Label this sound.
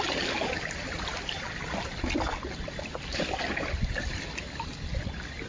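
waves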